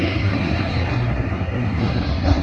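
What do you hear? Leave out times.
Freight cars of a rail train rolling past, their steel wheels clacking over the rail joints.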